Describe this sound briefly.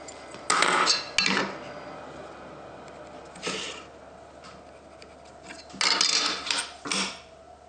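Steel ruler and pencil scraping and rubbing on an oak board while it is marked out.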